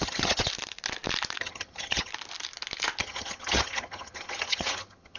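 A foil Yu-Gi-Oh booster pack being torn open and crinkled by hand: a busy crackle of foil with several sharper rips. It stops about four and a half seconds in.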